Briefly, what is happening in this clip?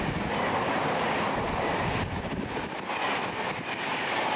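WAP-5 electric locomotive sounding its horn in two long blasts.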